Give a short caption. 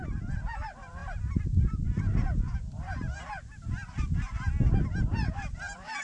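A flock of sandhill cranes calling in flight, many overlapping warbling calls at once, with wind rumbling on the microphone.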